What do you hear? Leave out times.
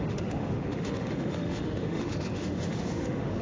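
Steady jet-engine and airflow noise inside the cabin of an Airbus A320-family airliner on its landing approach, with a faint steady hum.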